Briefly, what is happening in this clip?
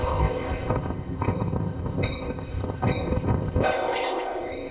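Ex-BN EMD SD40-2 diesel locomotive sounding its horn in the grade-crossing pattern, long, long, short, long, over the rumble of its 16-cylinder two-stroke engine as it approaches and passes. After the last blast the engine sound drops away and the covered hopper cars roll by with clicking wheels.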